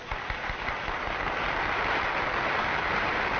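Audience applauding. It starts as scattered separate claps and within about a second and a half builds into dense, steady applause.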